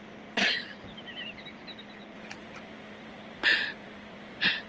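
Short breathy sounds from a person: one sharp huff about half a second in, then two softer breaths near the end, over a faint steady hum.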